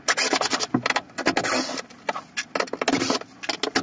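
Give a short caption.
Cordless drill-driver running in short repeated bursts, backing the screws out of a small floor plate, with knocks and clatter in between.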